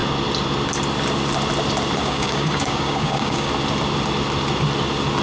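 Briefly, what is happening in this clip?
Carbonated soda in a 2-liter plastic bottle fizzing: a faint, scattered crackle of tiny bubble pops over a steady low hum.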